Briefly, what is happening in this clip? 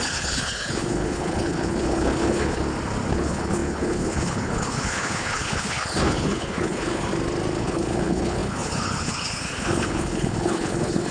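Junior racing kart's small engine heard from on board, running hard.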